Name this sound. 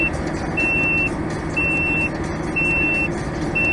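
reversing alarm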